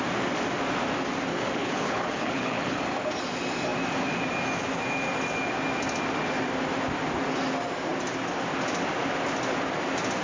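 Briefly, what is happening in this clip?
Daewoo Lynx 210A CNC turning center running under power.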